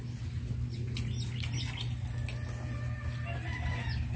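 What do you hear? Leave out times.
Small birds chirping in short, repeated falling notes.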